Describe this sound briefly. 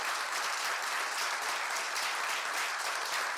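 Audience applauding: a few scattered claps.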